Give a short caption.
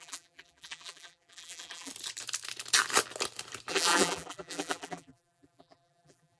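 Foil wrapper of a 2014 Bowman Draft baseball card pack crinkling in the hands.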